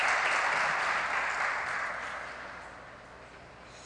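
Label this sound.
applause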